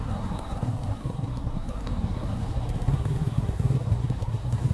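Yamaha Tracer 900 GT's three-cylinder engine running steadily at low revs, close to idle, heard from the rider's position on the bike.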